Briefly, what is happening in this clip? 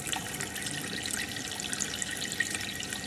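Aquarium water bubbling and trickling steadily, with a fine crackle of rising air bubbles.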